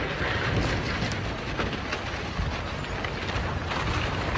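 Earthquake-triggered landslide: a mass of soil, rock and debris sliding down the hillside in a steady rushing rumble, with many sharp cracks and snaps throughout.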